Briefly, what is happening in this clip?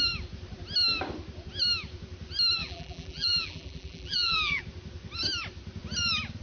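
Very young kittens meowing for their mother cat.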